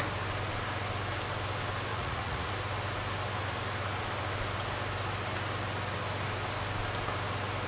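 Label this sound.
hum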